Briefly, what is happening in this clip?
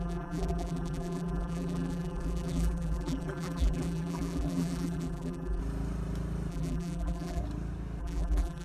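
Cub Cadet riding mower engine running loudly at full throttle after a choked start, sounding like it is about to die.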